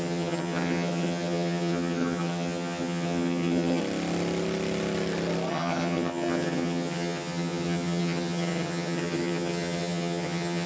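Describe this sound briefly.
Modified riding lawn mower engine running hard and steady under load as it pulls a weight-transfer sled, its note holding even without revving up or down.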